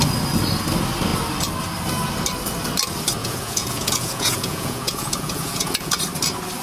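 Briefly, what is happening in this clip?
Boiled potatoes being mashed and mixed by hand with spices in a stainless-steel bowl: squashing with many sharp clicks against the steel, over a steady rumble of street traffic.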